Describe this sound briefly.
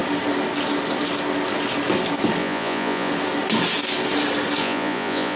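Plastic slotted skimmer scooping soft, set cheese curd out of its whey in a steel pan and tipping it into a cheesecloth-lined colander.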